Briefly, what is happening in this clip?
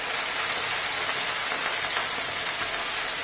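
Rohu fish pieces frying in smoking-hot oil in a kadhai, with a steady sizzle. The sizzle jumps louder each time another piece is slid in.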